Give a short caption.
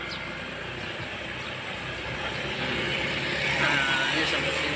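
Motorcycle riding noise heard from the rider's seat: the engine running steadily under way with road and wind rumble, and other traffic nearby.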